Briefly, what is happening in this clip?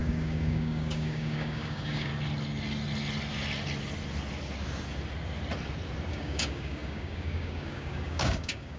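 Steady low engine rumble.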